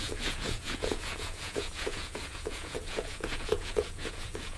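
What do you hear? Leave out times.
Wire scalp massager's thin metal prongs rubbed and drawn through a mannequin's wig hair close to the microphone.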